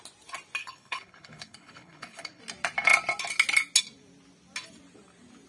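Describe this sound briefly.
Metal hand tools and chainsaw parts clinking and clattering as the saw's cover and screws are taken off with a T-handle socket wrench.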